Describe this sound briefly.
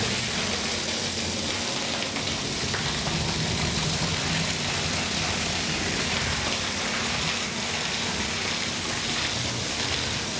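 Water jet from a spray wand hitting a filthy, soaked rug and splashing over the wet wash floor.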